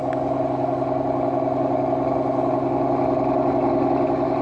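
Mercedes-Maybach S680's 6.0-litre twin-turbo V12 idling steadily.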